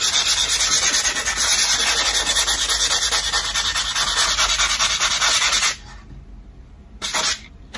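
Sandpaper rubbed by hand over a painted picture frame in rapid back-and-forth strokes, lightly sanding back dry-brushed paint. The strokes stop about six seconds in and, after a pause with a couple of brief scuffs, start again near the end.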